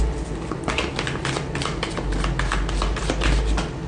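A tarot deck shuffled and handled by hand: a quick, faint run of light card clicks and flicks starting about a second in.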